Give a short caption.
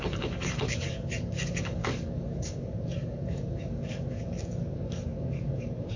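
A new Posca paint marker being primed: a quick run of sharp clicks as the tip is pumped against the paper to start the paint flowing, a quieter stretch.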